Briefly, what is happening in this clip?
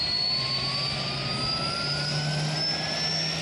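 Kaman K-MAX K-1200 helicopter's turboshaft engine spooling up.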